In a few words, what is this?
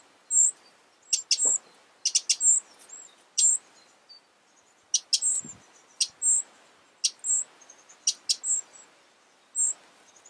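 wren nestling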